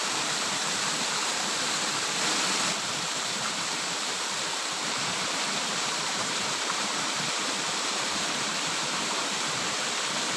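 Steady rushing of water from a small cascade at a pond's outflow, pouring into the pool below.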